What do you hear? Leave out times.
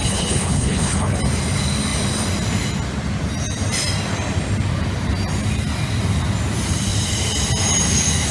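Double-stack intermodal container train rolling past close by: a steady rumble of the wagons with high wheel squeal coming and going, and a few sharp clicks.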